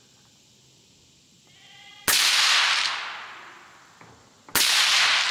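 Two shots from a suppressed AR-style rifle, about two and a half seconds apart, each a sharp crack followed by a rolling tail that dies away over about a second.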